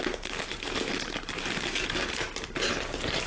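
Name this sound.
plastic bag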